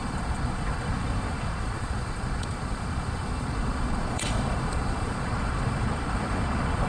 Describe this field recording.
Crackles from a very small fire that I found abandoned and revived for a little bit. Also traffic sound from a nearby bridge and a passing airliner.